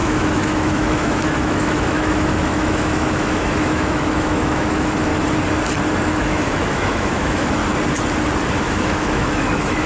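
Steady outdoor city noise of road traffic, with a constant low hum and two faint clicks in the second half.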